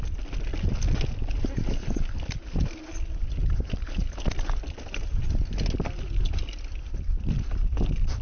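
A bicycle rattling and knocking over rough ground, with many irregular sharp clicks over a constant low rumble.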